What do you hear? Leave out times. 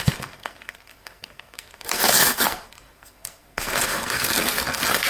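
Cardboard snack box torn open and the thin clear plastic wrappers of individually wrapped cinnamon rolls crinkling and tearing as they are handled and unwrapped, in several long stretches with short pauses.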